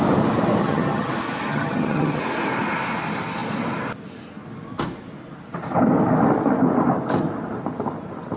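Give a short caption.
Thunder rumbling in two long rolls.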